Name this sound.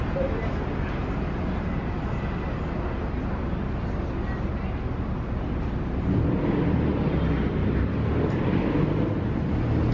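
traffic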